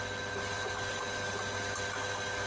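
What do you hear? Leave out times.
A steady machine hum with a few light, sharp clicks or taps on top.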